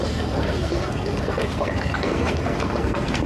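Water splashing and dripping in a metal bucket as a hand dabbles in it: small, irregular plops and trickles.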